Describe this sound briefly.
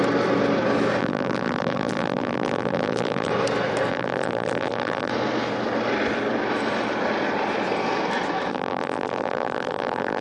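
Long freight train with GE diesel-electric locomotives running past, a steady engine drone over the noise of the train, fading evenly as it draws away.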